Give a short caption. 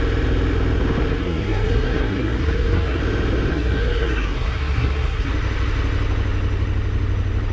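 KTM 1290 Super Adventure R's V-twin engine running steadily at low road speed.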